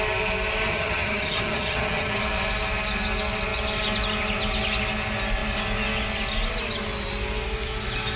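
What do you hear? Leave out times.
Multirotor drone's motors and propellers buzzing steadily.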